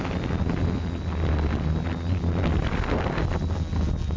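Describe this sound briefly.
Multirotor's electric motors and propellers running, heard from the camera on board, with wind rumbling on the microphone.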